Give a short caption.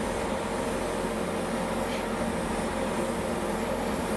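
Hobby spray booth extractor fan running steadily with a constant hum, under the hiss of an airbrush spraying matte varnish.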